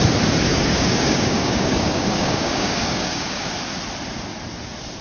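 Ocean surf breaking and washing up a sandy beach, a steady rushing of water that fades out gradually over the last few seconds.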